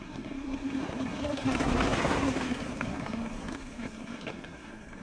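Wind and tyre noise from a mountain bike ride, swelling to its loudest about two seconds in and easing off, with a steady low hum under it that fades out later on.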